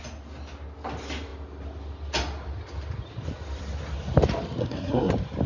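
A door opened by its knob, with a sharp click about two seconds in, then footsteps and rustling papers, over a steady low hum.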